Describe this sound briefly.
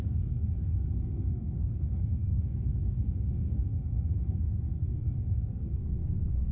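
Steady low rumble of road and engine noise inside a moving taxi's cabin.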